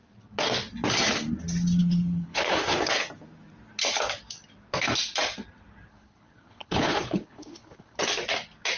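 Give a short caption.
Pieces of trash dropped one after another into a paper grocery bag.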